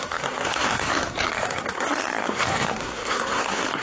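Thin clear plastic blister tray of an action-figure package crinkling and crackling as hands flex it and work the figure out. It is a dense, continuous run of small crackles and clicks.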